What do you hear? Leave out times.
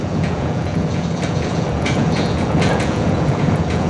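Interior sound of a 2007 MAZ 105.065 articulated city bus on the move: the engine running under a steady low hum with road noise, and frequent short rattles and clicks from the body and fittings.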